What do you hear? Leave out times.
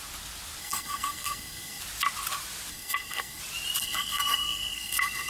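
Kitchen knife slicing green chilies on a wooden cutting board: irregular soft cutting taps, with four sharper knocks of the blade on the board.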